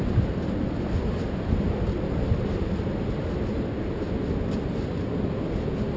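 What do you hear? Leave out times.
Wind rumbling on a body-worn action camera's microphone.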